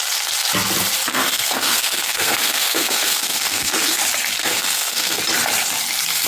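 Halved baby potatoes frying in hot mustard oil in a stainless-steel kadhai, a steady sizzle, with a steel ladle scraping and knocking against the pan as it stirs them.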